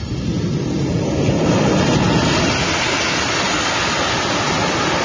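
Boeing 737-200 cargo jet's engines at takeoff power as the plane rolls fast past close by: a rushing jet noise that grows louder over the first two seconds and then holds steady.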